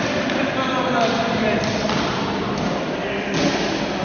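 Indistinct background voices chattering in a large, echoing hall, with a few sharp knocks.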